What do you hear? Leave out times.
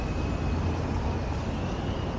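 Steady road-traffic noise from cars and buses on a city street.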